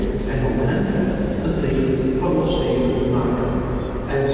Sint-Janskerk, Mechelen, België - Lichtmis
[Zoom H4n Pro] End of the Lichtmis ceremony in Sint-Janskerk, priest saying goodbye to the parish
Mechelen, Belgium, 2 February 2019